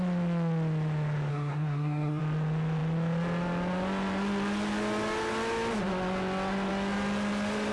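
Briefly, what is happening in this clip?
Nova Proto NP-01 prototype race car's Mazda four-cylinder engine, heard from inside the cockpit.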